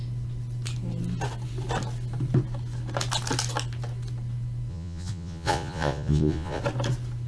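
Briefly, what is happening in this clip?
Foil trading-card pack wrappers crinkling in irregular bursts as the packs are handled, drawn out of a cardboard box and written on with a marker. A steady low hum sits underneath.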